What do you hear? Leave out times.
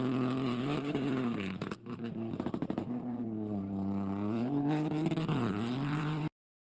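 Rally cars driven hard on a gravel stage, one after another. Their engines rise and fall in pitch with each gear change and lift, and the sound switches abruptly from one car to the next.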